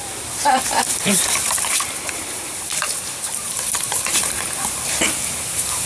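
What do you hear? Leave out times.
A dog digging in soil and gravel with its front paws: irregular scratching and scraping, with dirt and small stones scattering.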